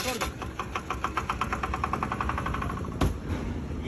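Diesel engine of a 7.5 kVA Bajaj-M soundproof generator set running just after being started, an even rapid knocking of about a dozen beats a second. A single sharp knock about three seconds in.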